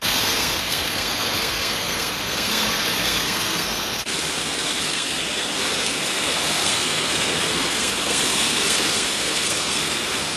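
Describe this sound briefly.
Heavy rain pouring down in a sudden downpour.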